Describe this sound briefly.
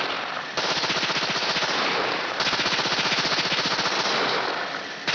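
Machine gun firing long sustained bursts of rapid automatic fire. It starts abruptly.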